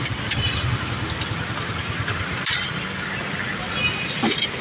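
Metal spoon clinking against a steel bowl while fries are tossed, a few light clicks and one sharp clink about two and a half seconds in, over a steady low background rumble.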